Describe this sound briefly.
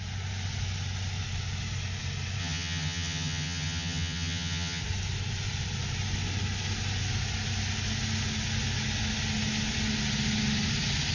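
Versatile 550 Delta Track tractor's 15-litre Cummins diesel running steadily under load while pulling a 14-bottom moldboard plow, with a constant rushing noise.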